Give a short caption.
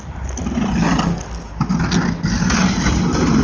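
Pickup truck with a front snowplow blade running and pushing snow, with a steady low rumble throughout.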